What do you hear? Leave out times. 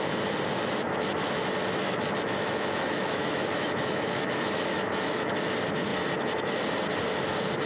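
Factory production-line machinery around a wire-mesh conveyor running steadily: a loud, even rush of noise with a faint steady hum, and light ticks now and then.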